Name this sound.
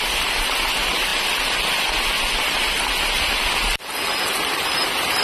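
rain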